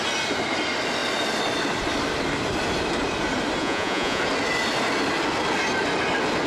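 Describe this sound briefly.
CSX intermodal freight train rolling steadily past at close range: railcar wheels clicking over the rail joints, with some steel wheel squeal.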